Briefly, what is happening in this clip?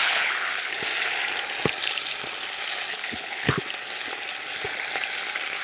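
Fish frying in hot oil in a pot over an open fire, with a loud, steady sizzle.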